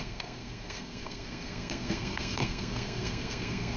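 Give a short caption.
Microsoft Bluetooth mouse clicking: about half a dozen short, sharp clicks at irregular intervals.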